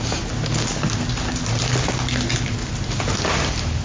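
Plastic wrapping on a packaged carry bag crinkling lightly as it is handled: a scatter of faint, sharp ticks and rustles over a low steady hum.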